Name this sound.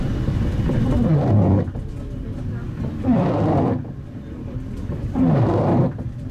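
windscreen wiper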